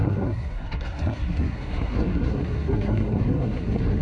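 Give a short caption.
Mountain bike running fast down a rough dirt and rock trail: tyres rumbling over the ground, with many small knocks and rattles from the bike, and wind buffeting the microphone.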